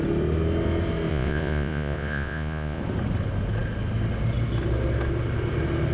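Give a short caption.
Onboard sound of a motorcycle ridden on the road: its engine running under a constant low rumble of wind and road noise. The engine note rises and falls as the bike slows and picks up speed again.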